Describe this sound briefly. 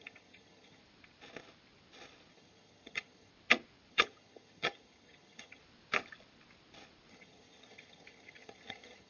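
Scattered sharp clicks and taps at an irregular pace, picked up underwater by a GoPro Hero 2 inside its sealed housing.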